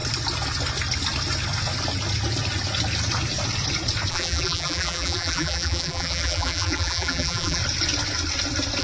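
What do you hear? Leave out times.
Water running into a koi pond, a steady splashing of the inflow on the surface.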